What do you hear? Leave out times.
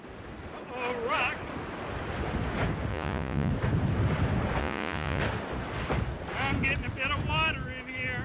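Whitewater rushing and splashing past a canoe's bow, with wind buffeting the microphone.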